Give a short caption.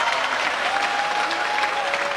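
Audience laughing and applauding, steady clapping with voices calling out over it.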